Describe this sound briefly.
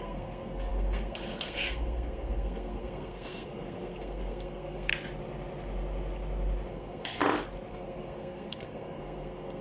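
Screwdriver and loose screws clicking and scraping against the plastic base of an HP ProBook 4530 laptop during disassembly, over a steady background hum.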